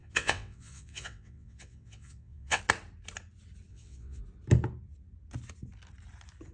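Paper and card being handled on a wooden craft desk: scattered crisp clicks and rustles, with a heavier knock about four and a half seconds in.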